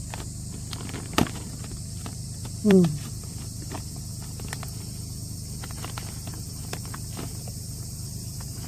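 Small scattered clicks and crinkles of gloved hands working a wire through plastic greenhouse sheeting, with one sharper click about one and a half seconds in. About three seconds in comes a brief falling grunt-like voice, the loudest sound. Insects buzz steadily in the background.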